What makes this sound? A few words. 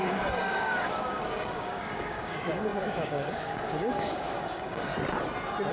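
voice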